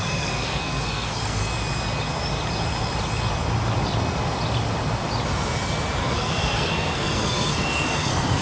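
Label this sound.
RC boat motor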